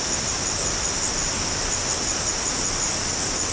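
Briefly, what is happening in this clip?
Steady, high-pitched insect chorus pulsing rapidly and evenly, typical of crickets.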